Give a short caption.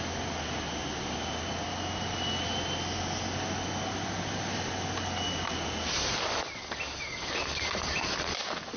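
Steady droning background with high, thin, steady whines.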